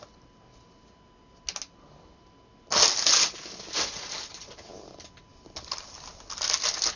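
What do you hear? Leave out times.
Trading card packs being opened by hand, in several long runs with short pauses between them: foil wrappers crinkling and tearing, and cards flicked through in quick clicking runs.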